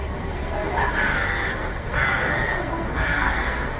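A bird calling three times, each call about half a second long and about a second apart.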